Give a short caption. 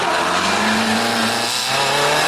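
Peugeot 205 rally car's four-cylinder engine revving hard and easing off again and again as it is driven through a cone slalom.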